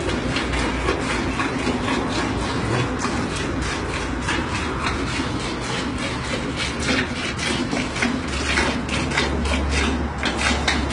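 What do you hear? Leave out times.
Milk squirting by hand from a Holstein cow's teats into a pail, in quick uneven spurts.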